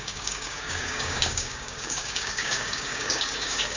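Flour-coated fish sizzling in hot oil in a frying pan: a steady hiss with many sharp crackles and pops as the pieces go into the oil.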